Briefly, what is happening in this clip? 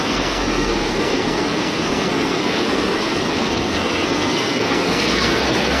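Fast-flowing floodwater rushing steadily, heard in three cut-together clips with two brief silent breaks.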